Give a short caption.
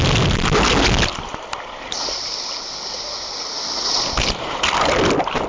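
Turbulent water of a pool rapids channel churning against a waterproof camera at and under the surface: very loud splashing and rushing.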